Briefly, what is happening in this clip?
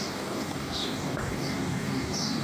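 Small birds chirping repeatedly over a steady low background noise.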